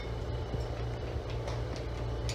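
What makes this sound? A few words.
parrot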